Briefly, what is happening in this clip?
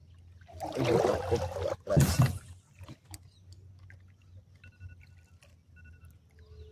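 A kayak paddle stroking through the water.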